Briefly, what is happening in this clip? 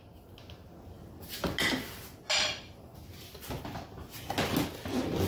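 Ridgid cordless impact driver hammering in short bursts as it backs out Torx T40 fasteners. There are three main runs.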